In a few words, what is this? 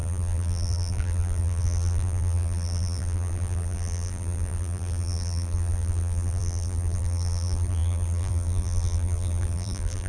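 crow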